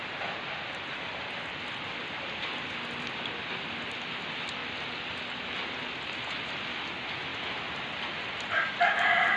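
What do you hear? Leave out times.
Steady rain falling on wet ground and puddles.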